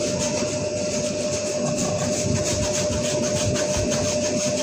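Steady hiss with a faint constant hum underneath: kitchen room tone, with a few soft handling sounds of vegetable strips being placed on buns in a metal baking tray.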